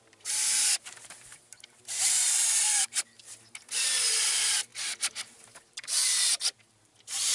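Cordless drill-driver running in about five short bursts, driving Spax wood screws through a wooden lath into a wall, with the pitch falling during some bursts. Small clicks and knocks come between the bursts.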